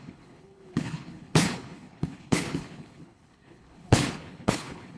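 Aerial fireworks bursting in quick succession: about nine sharp bangs at uneven intervals, each trailing off briefly.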